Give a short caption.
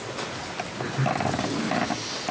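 Scattered knocks, shuffles and rustles over the hall's room noise, from a person walking up to a lectern and settling at its microphone.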